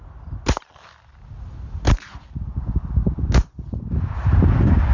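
Three gunshots about a second and a half apart, each a short sharp crack, with a low rumble between them that grows louder toward the end.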